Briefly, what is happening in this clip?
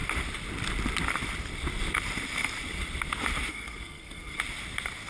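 Cascade 350 rescue toboggan sliding over packed snow under tow.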